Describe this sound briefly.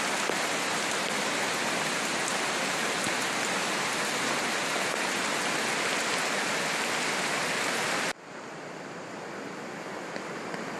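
Heavy rain and floodwater running: a steady, dense hiss with a few sharp ticks.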